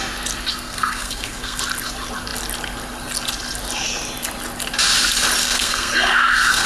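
Instant noodles slurped in off chopsticks, then chewing, with a TV show's audio playing faintly in the background.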